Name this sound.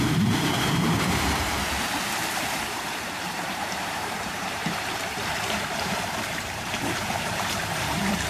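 vehicle engine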